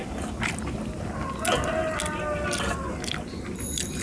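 Close-miked eating sounds: wet chewing and smacking of a mouthful of rice and fish curry, with scattered small clicks. The loudest click comes near the end.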